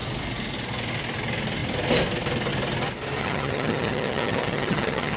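School bus engine idling steadily at the kerb, with a few short knocks as children climb the bus steps.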